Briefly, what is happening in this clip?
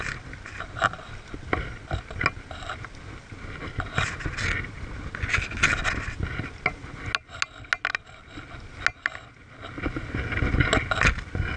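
Handling noise from a GoPro action camera being carried.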